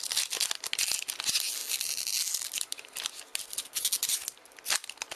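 Foil Pokémon booster pack wrappers crinkling and rustling as a hand works a pack out of the booster box, with many small crackles and a dense stretch of crinkling about one and a half seconds in.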